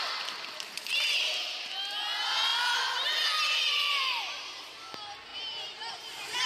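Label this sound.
children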